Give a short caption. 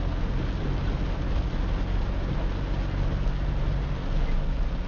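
Cab interior of a 2010 Toyota Hilux pickup driving in heavy rain: a steady low engine and road drone, with the hiss of tyres on the wet road and rain on the body.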